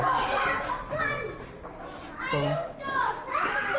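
Children's voices talking and calling in the background, with brief words from an adult man.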